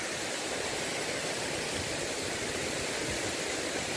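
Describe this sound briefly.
Stream water rushing steadily down a rocky cascade.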